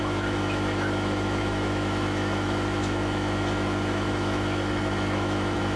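A steady low electrical hum with several faint fixed overtones, unchanging throughout.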